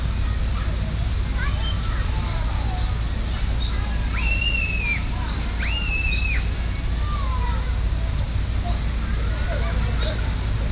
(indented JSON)
{
  "title": "Minzu Park, Taoyuan Dist. - Children play water area",
  "date": "2017-07-18 16:57:00",
  "description": "Children play water area, birds sound, traffic sound, Sewer construction sound",
  "latitude": "25.00",
  "longitude": "121.31",
  "altitude": "98",
  "timezone": "Asia/Taipei"
}